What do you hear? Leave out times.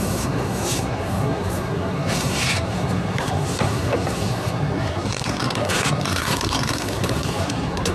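Scissors snipping through construction paper, with the rustle of paper being handled and shifted.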